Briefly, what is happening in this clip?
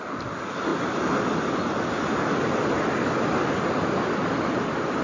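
Ocean surf.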